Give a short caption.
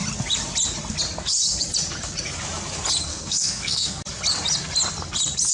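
Baby macaque squealing: many short, shrill cries in irregular bursts.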